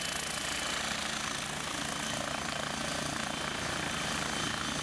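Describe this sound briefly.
MBB Bo 105 twin-turbine helicopter running: loud, steady rotor and engine noise with a constant high turbine whine over it.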